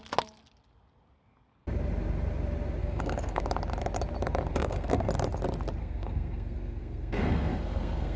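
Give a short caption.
Car tyre rolling over and crushing brittle objects.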